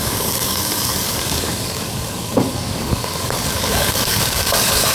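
Diced onions and red bell pepper sizzling in olive oil in a sauté pan, growing a little louder about four seconds in, with a few light clicks.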